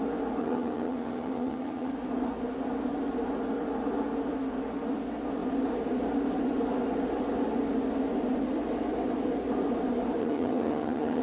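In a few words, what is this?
model train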